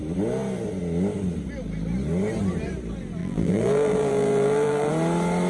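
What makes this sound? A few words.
motorcycle engine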